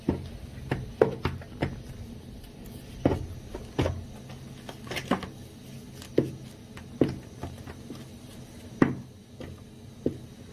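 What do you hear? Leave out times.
Wooden stick stirring and pressing stiff cassava-and-sorghum flour posho in an aluminium saucepan, scraping the dough and knocking against the pot at irregular intervals.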